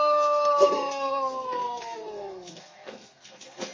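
A man's voice holding one long sung note that slides down in pitch and fades out about three seconds in, followed by a few faint clicks.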